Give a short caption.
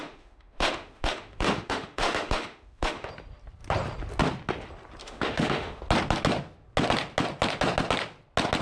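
Rapid pistol gunfire during a practical-pistol stage run: fast strings of shots broken by short pauses while the shooters move between positions.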